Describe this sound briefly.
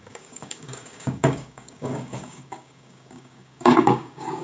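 Hands moving things about on a tabletop: sharp knocks and clicks as a wooden box is set down and a halogen spotlight in its holder is laid on it, with scraping and rustling between.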